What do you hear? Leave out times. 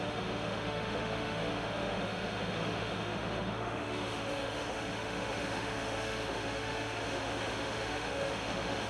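Kubota mini excavator's diesel engine running steadily under working load.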